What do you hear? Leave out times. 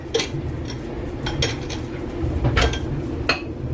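Glass dishes clinking and knocking together as they are handled and set down, about a dozen sharp clinks spread unevenly through, over a steady low hum.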